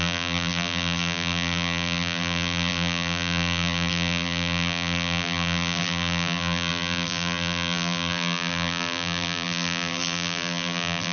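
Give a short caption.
A power weeder's 7 hp petrol engine running steadily under load as its rotary tines till dry, sandy soil, with a few short clicks scattered through.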